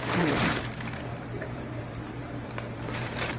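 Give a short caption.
Light plastic organizer tray being handled and turned over in the hands.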